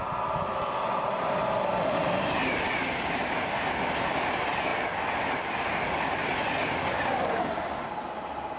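High Speed Train (Class 43 power cars with Mark 3 coaches) passing at speed: a loud rush of wheels on rail with clatter from the coaches. A whine falls in pitch as the train goes by, and the noise eases off near the end.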